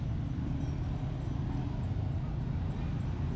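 Street traffic noise: a steady low rumble of vehicles moving on a city street.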